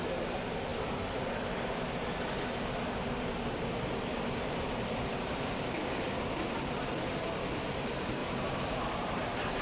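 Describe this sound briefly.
Steady whirring rumble of several stationary exercise bikes being pedalled.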